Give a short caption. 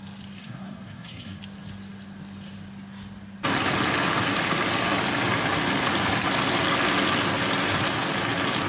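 Pan of cabbage-and-dumpling hot pot cooking on an induction hob. First there is a faint steady hum and a few sharp taps of a utensil on the pan.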